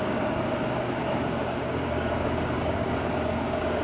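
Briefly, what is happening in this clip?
Sachman bed milling machine's universal milling head with its spindle running at a raised speed: a steady mechanical running sound with a constant whine.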